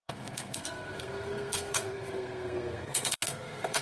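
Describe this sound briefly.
Sharp plastic clicks and snaps from an Uppapets Aroa Plus pet stroller's canopy frame as it is pulled up and opened over the basket.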